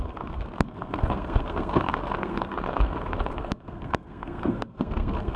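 Aerial fireworks display: low booms and sharp cracks of shells bursting one after another over a steady din.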